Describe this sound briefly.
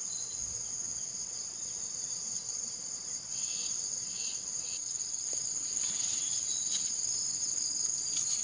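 A steady high-pitched chorus of insects trilling, typical of crickets.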